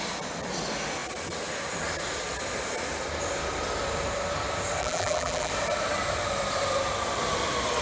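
London Underground Central Line train (1992 Stock) running into the platform and braking: a steady rumble growing slightly louder, a high thin squeal for about two seconds early in the approach, then a whine that falls in pitch as the train slows.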